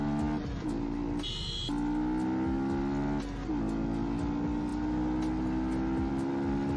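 Yamaha R15's single-cylinder engine running loud through its exhaust, accelerating through the gears: the pitch climbs steadily and drops briefly at each upshift, about a half and three seconds in. A brief high-pitched tone sounds about a second in.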